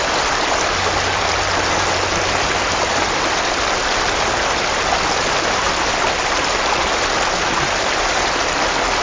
Scarning Meadow, Scarning, Dereham, Norfolk - Bubbling stream
Scarning Meadows is a County Wildlife Site with public access within a broad, shallow valley of a small tributary of the River Wensum. It had been raining for several days and the stream was flowing strongly. Recorded with a Zoom H1n with 2 Clippy EM272 mics arranged in spaced AB.
26 May 2021, 21:13